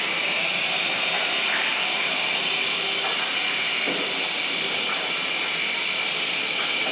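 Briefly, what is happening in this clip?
Whisky bottling line running: a loud, steady hiss of machinery with a steady high whine and scattered faint clicks.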